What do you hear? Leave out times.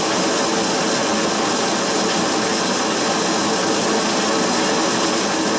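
Remet GX-100 roller grain crusher running steadily as it crushes grain, a continuous mechanical machine noise.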